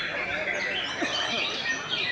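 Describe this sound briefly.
Many caged white-rumped shamas (murai batu) singing at once: a dense, unbroken chorus of overlapping whistles and trills.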